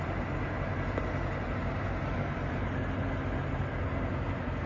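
Diesel engine of a six-wheel-drive Russian-built truck running steadily with a deep, even note as the truck rolls slowly along.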